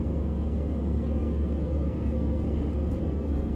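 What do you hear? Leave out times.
Steady cabin noise of a jet airliner in flight, heard from inside the cabin: a constant deep drone of the engines and rushing air, with a faint steady tone above it.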